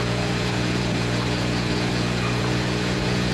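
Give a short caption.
A steady low hum, with a few faint clicks of hand tools working on a motorbike engine.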